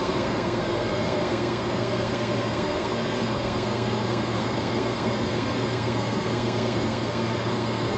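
Steady cockpit noise of a Beriev Be-200 amphibious jet in flight, descending toward the sea: its two turbofan engines running and air rushing past, with a steady low hum underneath.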